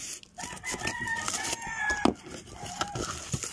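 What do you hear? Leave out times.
Scissors snipping and tearing through a cardboard box, with short crackling cuts.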